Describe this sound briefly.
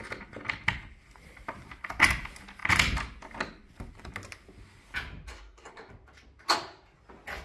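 A door being unlocked with a key and opened: a run of clicks and rattles from the cylinder lock and handle, with a few louder knocks along the way.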